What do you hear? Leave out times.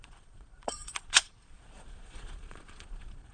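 Soviet SKS semi-automatic rifle firing 7.62x39 rounds.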